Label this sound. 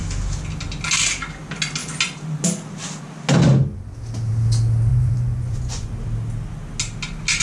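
cordless drill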